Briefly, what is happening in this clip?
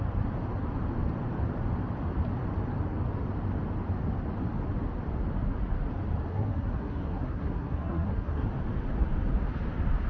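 Steady city road-traffic noise, a continuous rumble of passing vehicles.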